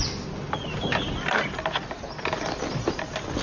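A few scattered sharp clicks and knocks, the loudest about a second in.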